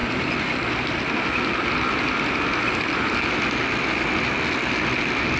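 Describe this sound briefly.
HO-scale model train running toward the microphone: the steady whir of the model locomotives' motors and the rolling noise of small metal wheels on the rails, growing gradually louder as the train approaches and its freight cars pass.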